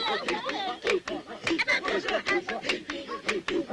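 Several San voices calling, chattering and laughing over one another, with sharp claps about twice a second marking the dance pulse.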